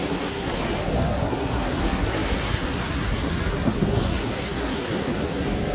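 Underwater ambient noise: a steady low rumble and hiss of moving water, with a faint click about four seconds in.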